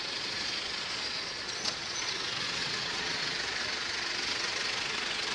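Steady street traffic noise: an even hiss of vehicles and engines on a busy narrow road.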